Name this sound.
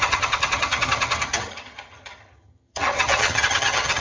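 motorcycle engine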